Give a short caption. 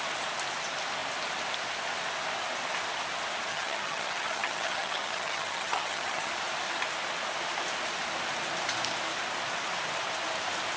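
Steady rain falling: an even, hissy patter with no low rumble, broken by a few sharper single-drop ticks.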